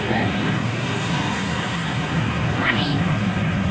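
Auto-rickshaw engine running steadily, heard from inside the passenger cabin with road and traffic noise around it.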